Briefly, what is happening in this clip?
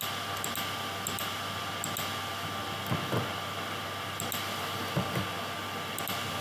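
Computer mouse clicking faintly: about a dozen single clicks at irregular intervals, with a few soft low thuds among them over a faint steady hum.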